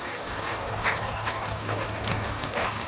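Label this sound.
dog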